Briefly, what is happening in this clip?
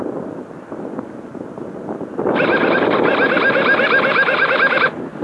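Wind buffeting the microphone.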